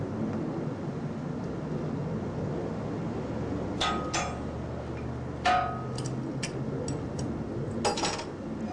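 A series of sharp, ringing metal clinks and clanks as a brake master cylinder held in pliers knocks against a small metal oven while being placed inside; the loudest come about four and six seconds in and again near eight seconds, over steady background noise.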